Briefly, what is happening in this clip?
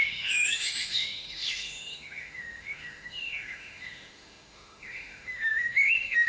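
Songbirds singing.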